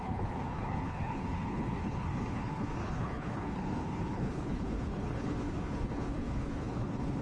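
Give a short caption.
Suzuki GSX-R1000's inline-four engine heard from onboard at highway speed under heavy wind noise.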